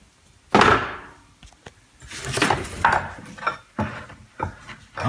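A heavy rusty iron piece is knocked down onto a workbench with one loud thunk about half a second in. Scraping, knocks and a few light clicks follow as the iron pieces are handled.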